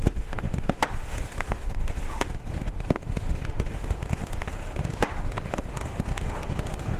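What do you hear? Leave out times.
A fireworks display going off in a dense barrage.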